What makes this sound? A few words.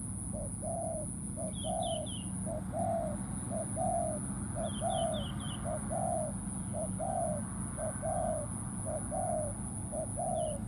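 dove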